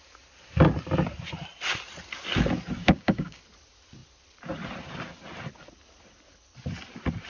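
Rustling and crunching of a leafy bundle of freshly picked fern shoots being pushed into a green plastic basket, with knocks and scrapes of the basket being set down and handled, in several uneven bursts.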